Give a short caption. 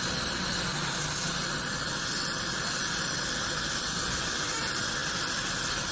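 Steady hiss of gas torch flames, a hand-held gas welding torch and a brass heating torch, burning against a steel pipe while brass filler is melted onto it.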